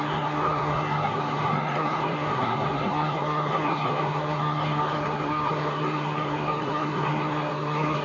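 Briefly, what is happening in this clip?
Steady hum of running aquarium equipment, a constant low drone with a higher steady whine over a light hiss.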